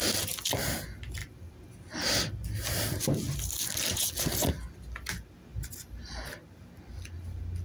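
A deck of tarot cards being shuffled by hand, faint: the rasp of card edges sliding against each other comes in several short spells, with a few light clicks later on.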